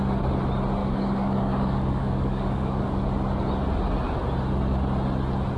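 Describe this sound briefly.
A distant engine running steadily: an even low hum over outdoor background noise.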